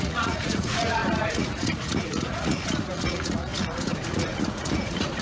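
Rhythmic knocking, about three to four strokes a second, with voices in the background.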